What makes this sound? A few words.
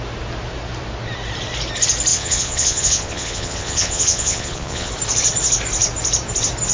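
bird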